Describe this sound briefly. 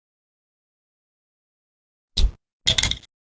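Small L-shaped hex key turning small screws into an air rifle's plenum block.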